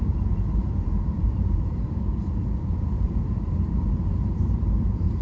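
Steady low cabin rumble of a Boeing 737-800 in flight, from its CFM56-7B turbofan engines and the airflow, heard from a window seat inside the passenger cabin, with a faint steady whine above it.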